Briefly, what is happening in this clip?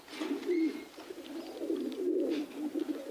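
Domestic high-flyer pigeons cooing faintly, one low wavering coo after another.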